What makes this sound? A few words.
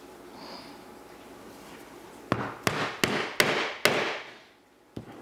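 mallet on punch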